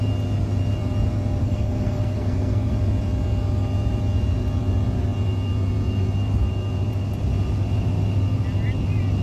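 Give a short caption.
Airliner engines at takeoff power heard from inside the cabin: a loud, steady drone with a deep hum during the takeoff roll and climb.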